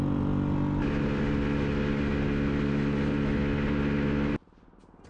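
Honda Ruckus's 49cc four-stroke single-cylinder engine running steadily as the scooter cruises along. The sound cuts off suddenly about four and a half seconds in, leaving a much quieter sound that slowly grows louder.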